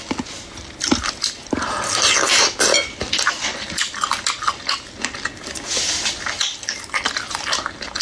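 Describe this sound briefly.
Close-miked eating of seafood: repeated bites and wet chewing, many short mouth clicks, with a few louder, hissier patches spread through.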